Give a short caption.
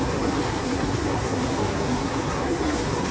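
Tractor-driven Samrat thresher running while crop is fed into its hopper: a loud, steady mechanical drone of the tractor engine and the spinning threshing drum.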